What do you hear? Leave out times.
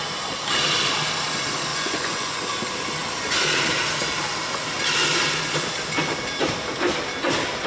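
Puffing Billy's NA-class 2-6-2T steam locomotive 12A working past with steam hiss and slow, widely spaced exhaust chuffs.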